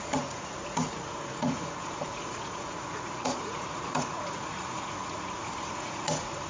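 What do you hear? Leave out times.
Hand tools hollowing out a log dugout canoe hull.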